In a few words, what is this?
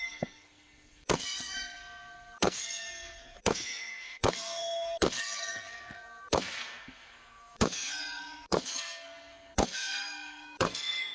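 gunshots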